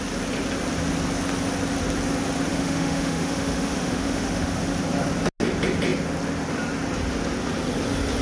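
Hot oil sizzling steadily in an iron karahi, over a steady low hum. The sound drops out for a split second about five seconds in.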